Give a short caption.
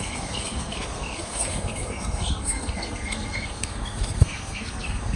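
Small birds twittering over a low rumble.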